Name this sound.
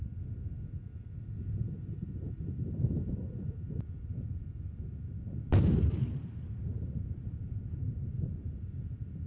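tank gun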